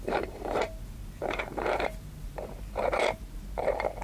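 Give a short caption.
Long fingernails scratching and tapping on a textured, bead-encrusted rum bottle in short irregular strokes, several leaving a brief ringing note.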